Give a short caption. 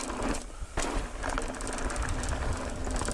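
Mountain bike rolling along a dirt singletrack, with wind rumbling on the camera microphone over tyre noise and many short clicks and rattles from the bike.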